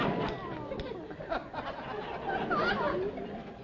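Voice sounds without clear words, with scattered short clicks, fading toward the end.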